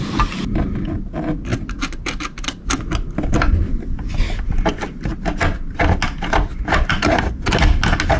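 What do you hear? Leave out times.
Hands fitting a ribbed plastic air-intake hose onto a diesel heater's metal inlet pipe and tightening its jubilee clip with a screwdriver: irregular clicks, scrapes and rustling against the sheet-metal chassis.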